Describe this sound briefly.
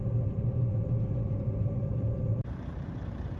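Engine of harvest machinery running steadily with a low hum.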